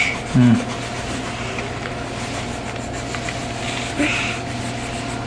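Colored pencil scratching faintly on paper as a child shades in with it. A short, low voice sound comes about half a second in.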